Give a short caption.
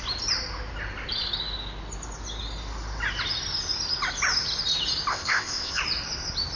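Songbirds singing and chirping in a dense, overlapping chorus of varied high chirps and trills.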